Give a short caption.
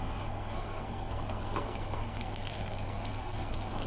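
Small dried anchovies sizzling and crackling steadily as they fry in a wok of hot oil.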